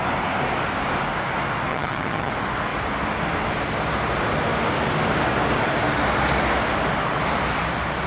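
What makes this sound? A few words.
traffic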